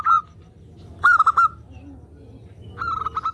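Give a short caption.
Zebra dove (perkutut) calling over and over in its rapid staccato cooing.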